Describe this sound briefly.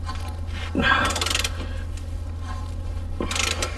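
Ratcheting wrench turning a stubborn 15 mm bolt.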